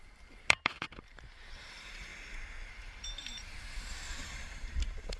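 Wind rumbling on an outdoor microphone with road noise from traffic that swells and fades in the middle, and a few sharp clicks about half a second in.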